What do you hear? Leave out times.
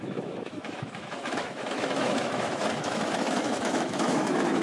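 Busy city street ambience.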